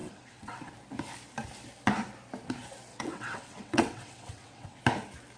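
Sliced onions being stirred and turned in hot oil in a nonstick frying pan with a plastic spatula: irregular scrapes and taps of the spatula on the pan over a light sizzle. A few sharper knocks stand out, about one and a half, three and a half and four and a half seconds in.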